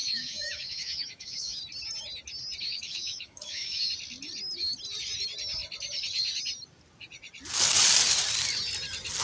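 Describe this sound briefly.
Nestlings begging at the nest with a dense chorus of rapid, high-pitched squeaking calls while a parent bird feeds them.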